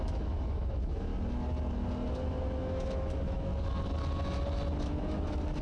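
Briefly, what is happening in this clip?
Rally car engine heard from inside the cabin at full stage pace, revving up and dropping back again and again with gear changes and lifts, over a loud low rumble of tyres and body on a snowy road.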